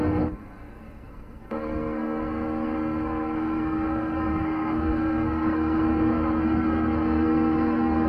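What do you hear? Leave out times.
Outboard motor of a ski boat running steadily at towing speed, a constant drone.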